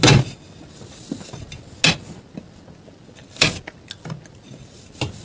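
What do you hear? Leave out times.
Scattered sharp clicks and knocks of hard chalk bars and slate pieces being handled, tapped and set down against a steel plate and a glass, about a dozen in all.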